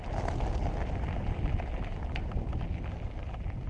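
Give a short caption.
Mountain bike riding on a dirt trail: wind rumbling on the camera's microphone over a crackle of tyres rolling on dirt and gravel, with small clicks and rattles from the bike.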